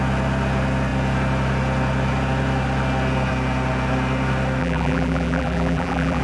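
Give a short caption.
Airboat's engine and air propeller running steadily under way, a loud even drone holding nearly the same pitch throughout.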